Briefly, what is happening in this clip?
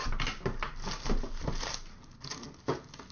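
Hockey card packs being torn open and their wrappers crinkled, with cards and tins handled in between. The crackling and tearing comes in irregular bursts, louder a few times, with short quiet gaps.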